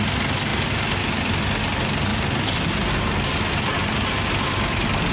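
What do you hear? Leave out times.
Vegetable bowl cutter running steadily, its motor humming while the blades chop green vegetables in the spinning stainless-steel bowl, with scattered small ticks.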